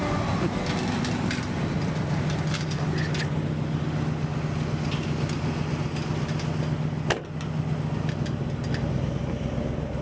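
Tow vehicle's engine running steadily as it slowly pulls a loaded car trailer around, with scattered clicks and rattles and one sharp knock about seven seconds in.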